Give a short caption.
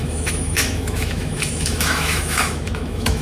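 A cardboard box of processed cheese spread being opened and its wrapped block pulled out: scattered rustles and sharp clicks.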